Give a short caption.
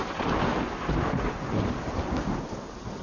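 Muffled, irregular rumbling and buffeting from a vehicle-mounted camera's microphone as the vehicle drives: wind and vibration noise.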